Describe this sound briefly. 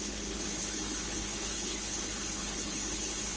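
Belt-driven corn grinder and its electric motor running with a steady hum.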